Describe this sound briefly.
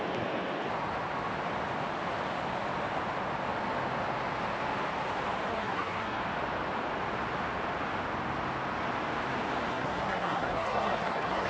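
Distant jet engine noise from an Airbus A321 on the runway.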